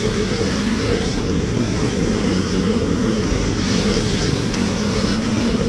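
Motorcycle fitted with an aftermarket TZM Project exhaust cruising at a steady speed, its exhaust note even with no big revs, under a steady rush of wind and road noise.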